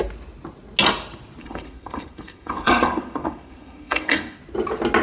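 Spoon clanking and scraping against the inside of an aluminium pressure cooker holding chickpeas and spices. There are three sharp metallic knocks, about one, three and four seconds in, with lighter clicks between them.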